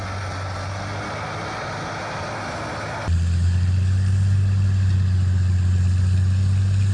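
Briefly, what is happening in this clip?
Snow-clearing machines in three sound scenes. First, a tractor with a front rotary sweeper brush: loud rushing noise over a steady engine hum.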